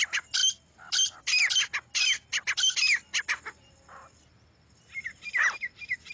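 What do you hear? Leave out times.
Grey francolins calling as a pair.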